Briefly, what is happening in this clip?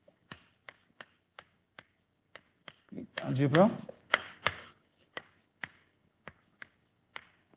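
Chalk tapping and scraping on a blackboard as letters are written, a string of sharp little clicks at an uneven pace.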